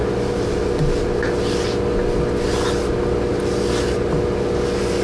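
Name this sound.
rope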